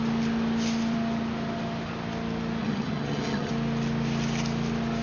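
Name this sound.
footsteps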